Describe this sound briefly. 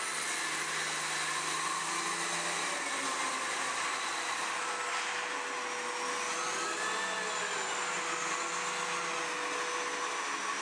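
Iveco front-lift garbage truck working its lifting arms: the engine revs up and down several times to drive the hydraulics, over a steady whine.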